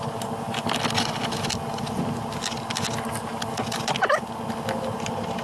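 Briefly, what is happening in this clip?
Utility knife cutting into a car's foam-backed fabric headliner: scattered small clicks and scratches of the blade.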